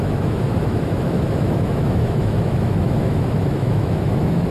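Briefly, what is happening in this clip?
Steady roar of surf breaking along a sandy beach, mixed with wind on the microphone.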